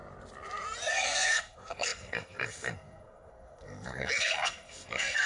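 Feral hogs squealing in a small trap: one long squeal about half a second in, a few short squeals just after, then two long, loud squeals in the second half.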